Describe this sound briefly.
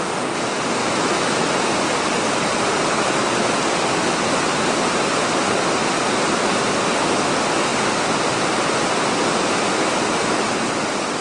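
Whitewater river rapids rushing: a loud, steady noise of churning water.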